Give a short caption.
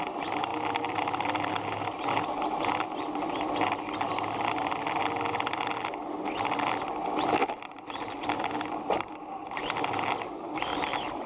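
Radio-controlled car's motor driving under throttle: a steady buzzing whine whose pitch rises and falls with the throttle.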